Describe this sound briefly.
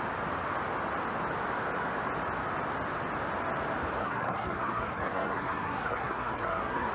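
Indoor water park noise: a steady, even rush of water pouring down the slides' flumes.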